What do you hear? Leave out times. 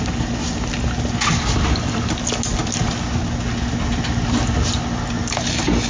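A pot of vegetables and salt riblets at a rolling boil: bubbling water with scattered small pops and ticks over a steady low hum.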